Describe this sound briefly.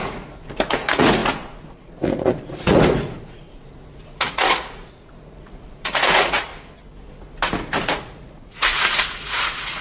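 Toy guns and their cardboard boxes being set down one after another on a mat.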